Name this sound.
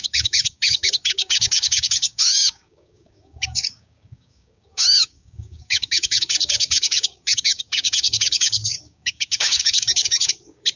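songbird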